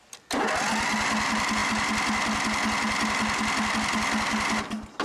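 Electric starter cranking the John Deere Sabre riding mower's engine for about four seconds: a steady whir with an even beat of compression strokes, about five a second. The engine does not catch, and the cranking stops about four and a half seconds in. The owner suspects the engine is flooded.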